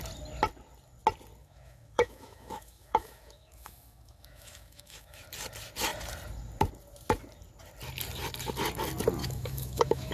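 A cleaver chops raw pork leg into chunks on a round wooden chopping board. There are about six sharp chops at irregular intervals, and a few lighter ones near the end. A faint steady low hum comes in about seven and a half seconds in.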